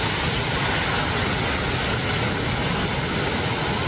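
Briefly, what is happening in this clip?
Sea surf rushing steadily and loudly, an even roar without distinct breaks.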